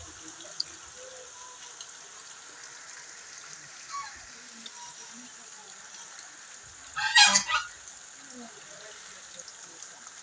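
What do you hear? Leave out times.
Rain falling steadily on standing water.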